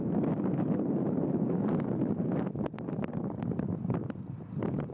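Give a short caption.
Loud, steady wind rushing over the microphone on a moving motorbike.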